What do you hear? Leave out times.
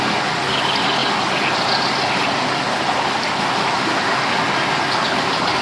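River water flowing, a steady, even rush of water noise.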